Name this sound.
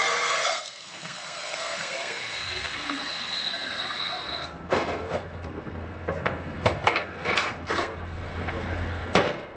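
power tool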